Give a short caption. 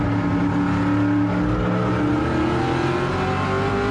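Vintage modified race car's engine at racing speed, heard from inside the cockpit.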